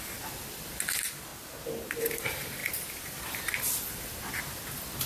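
Sharp plastic clicks from fingers handling and prying at a small black plastic magic-trick box, with a quick cluster of clicks about half a second in and fainter scattered clicks after.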